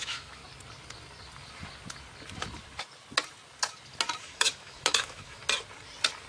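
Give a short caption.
Metal spatula clanking and scraping against a steel wok in irregular strokes as eel and sliced vegetables are stir-fried, with frying sizzle underneath.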